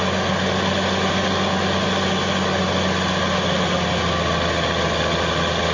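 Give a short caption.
Truck-mounted borewell drilling rig running steadily, its engine and air compressor driving water up out of the fresh bore, which gushes and splashes out around the drill pipe.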